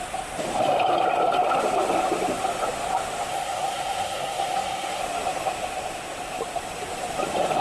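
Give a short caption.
Scuba diver's regulator heard underwater.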